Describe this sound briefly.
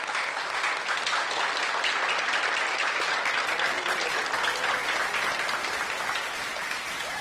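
Audience applauding after a speech, many hands clapping.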